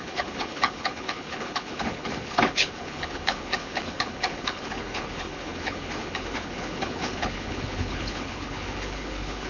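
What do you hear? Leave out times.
Chef's knife chopping a small chili on a plastic cutting board.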